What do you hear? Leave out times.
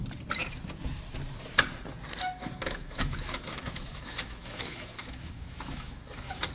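Keys jangling and clicking as a key is fumbled into a door lock: a string of faint clicks and jingles.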